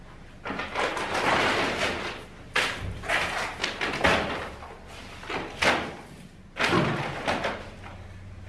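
Heavy paper sacks of plaster being dropped and stacked on a rubble-covered floor: several dull thumps, with paper scraping and grit crunching underfoot between them.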